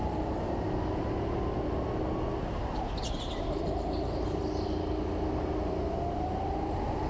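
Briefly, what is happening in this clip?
Go-kart engine heard from on board while lapping, its pitch rising as it accelerates and falling as the driver lifts off for corners, over and over, with a steady low rumble underneath.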